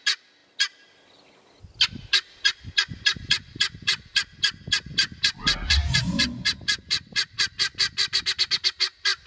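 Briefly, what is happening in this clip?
Helmeted guinea fowl calling.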